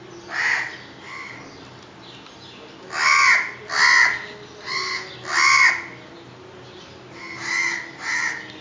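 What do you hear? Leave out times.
House crows cawing harshly and repeatedly: mobbing calls at a barn owl.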